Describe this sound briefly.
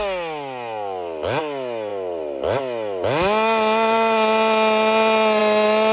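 Two-stroke chainsaw cutting through a log at full throttle.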